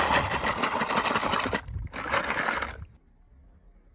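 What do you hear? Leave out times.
Wet plastic and die-cast toy cars being handled in a plastic tub: scattered knocks and splashes of dripping water.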